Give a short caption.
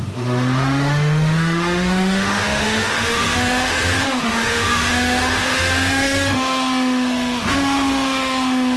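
Yamaha MT-09's three-cylinder engine through a Delkevic DL10 carbon-fibre silencer and de-cat full exhaust, run up on a dyno.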